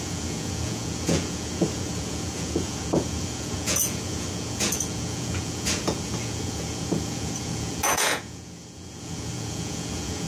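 Scattered clinks and knocks of small metal engine parts and the painted engine block of a Stuart Sirius model steam engine being handled and set down on a workbench: about ten in all, the loudest a quick double clatter about eight seconds in, over a steady background hum.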